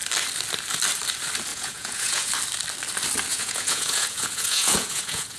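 Plastic bubble wrap crinkling and crackling steadily as hands peel it off a disc case, with a single knock about five seconds in.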